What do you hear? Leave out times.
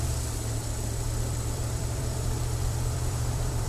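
Ford 351 Windsor V8 exhaust through a Flowmaster Delta Flow 50 series muffler, heard from inside the van as a low drone.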